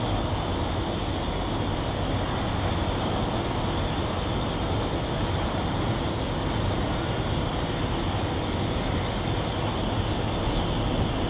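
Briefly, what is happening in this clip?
Boeing 737's twin jet engines at takeoff power, a steady roar through the takeoff roll and climb-out.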